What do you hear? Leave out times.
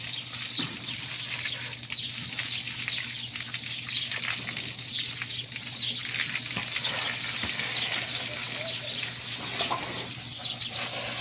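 Water from a garden hose spraying and splashing over a horse's wet coat, a steady hiss, with small birds chirping over it again and again. A low steady hum runs underneath.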